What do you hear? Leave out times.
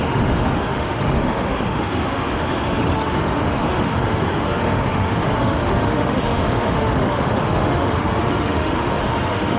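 Steady loud rumble and rattle of a low-mounted camera on a bicycle rolling over rough, patched asphalt.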